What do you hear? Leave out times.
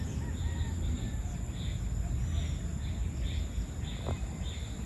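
Outdoor ambience of many birds chirping and calling, with roosters among them, over a steady low rumble.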